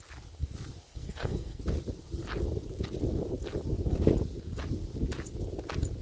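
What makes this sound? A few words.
footsteps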